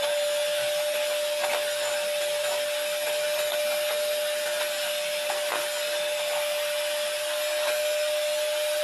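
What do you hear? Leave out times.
Electric hand mixer beating egg whites to a froth in a stainless steel bowl.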